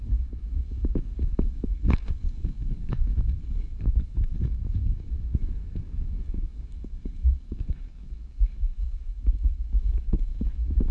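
Wind buffeting the microphone of a body-worn action camera during a downhill slide over snow: a steady low rumble with many irregular knocks and scrapes as the ride crosses bumps in the snow.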